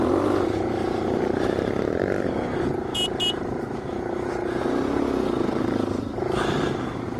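ATV engine running steadily under load while riding across soft sand, heard close up from the machine, its pitch rising and falling a little with the throttle. Two short high-pitched chirps come about halfway through, and a burst of hiss near the end.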